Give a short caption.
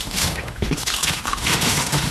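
Close-miked eating sounds: wet chewing and slurping of cup noodles.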